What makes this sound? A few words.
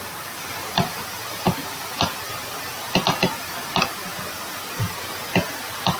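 computer mouse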